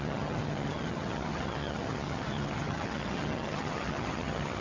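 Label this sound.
wind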